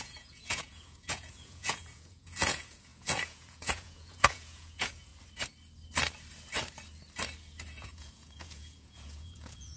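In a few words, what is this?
hoe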